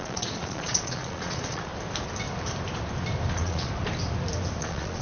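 Rain falling, with irregular ticks of raindrops striking close by over a steady hiss. A low rumble swells about three seconds in.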